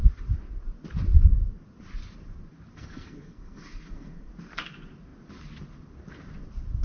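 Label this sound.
footsteps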